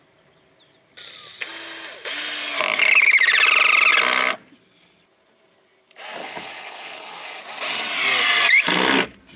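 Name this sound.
hand saw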